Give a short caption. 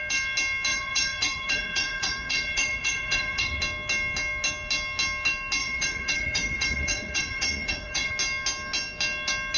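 Mechanical railroad-crossing bell (WCH) ringing steadily.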